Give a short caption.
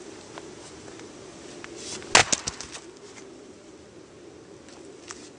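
Restored single-bit axe on a curved wooden handle chopping into a log on a chopping block.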